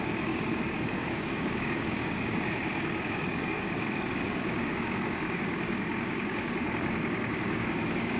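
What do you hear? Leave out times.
Diesel engine of a JCB backhoe loader running steadily under load as it hauls a school bus through mud.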